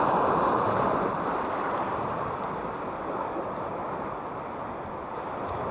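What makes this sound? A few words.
ocean waves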